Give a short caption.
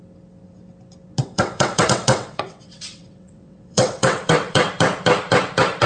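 A small hand hammer driving a nail into a pine board: a short run of quick taps.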